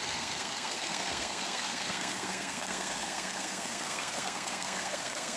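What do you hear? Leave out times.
A creek rushing steadily beneath a wooden plank footbridge, with a few faint knocks of footsteps on the planks.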